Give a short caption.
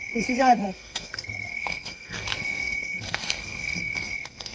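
Night insects calling faintly.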